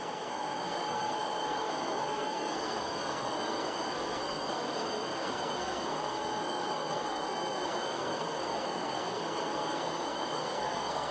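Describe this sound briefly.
A 1968 Rockford planer mill running under power.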